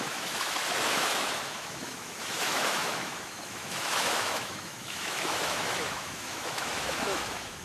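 Small waves lapping on a shallow shoreline, a wash of surf swelling and fading about every second and a half.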